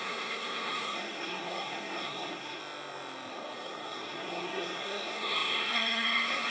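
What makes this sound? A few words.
electric motor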